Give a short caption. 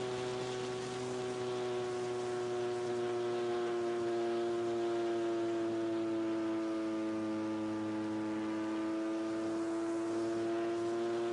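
Electric motor and propeller of an RC T-28 Trojan model plane in flight, picked up close by the onboard camera, running at a steady pitch.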